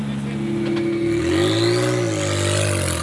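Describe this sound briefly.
Toyota Hilux rally car's engine idling steadily.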